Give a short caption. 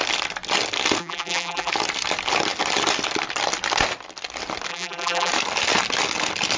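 Clear plastic bag of dried soap nuts being handled and opened by hand, crinkling continuously.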